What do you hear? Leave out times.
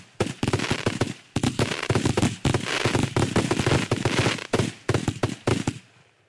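Kimbolton Fireworks 'Hob Goblin' single-ignition firework cake firing.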